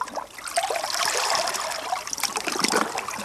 Captured with a Sound Devices MixPre-3 and a stereo pair of DPA4060s.
11 June 2019, 23:15